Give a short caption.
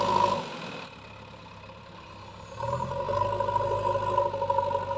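JCB backhoe loader's diesel engine running as the machine digs and lifts, its level rising and falling with the work.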